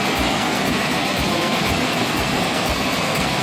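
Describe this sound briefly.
Turbulent floodwater rushing and churning in white-water rapids, a steady, loud rush of water. It is water let out of a brim-full lake to keep it from overflowing.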